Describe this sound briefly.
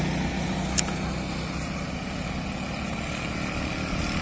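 Road traffic passing by: four vehicles go past one after another, each swelling and fading with a falling pitch as it passes.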